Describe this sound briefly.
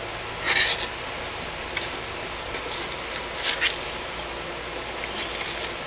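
Cardboard box being opened by hand: scattered short scrapes and rustles of the flaps and the packing inside.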